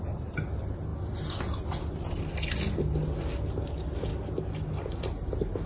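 Crisp, flaky baked yufka börek being cut with a fork and knife on a plate: the pastry crackles in small crunches with light clicks of cutlery, loudest about two and a half seconds in.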